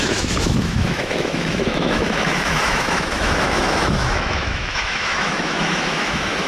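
Wind rushing over the chest-mounted action camera's microphone while skiing downhill, with Head skis hissing and scraping over packed snow.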